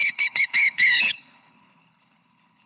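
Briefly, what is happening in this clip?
Osprey calling.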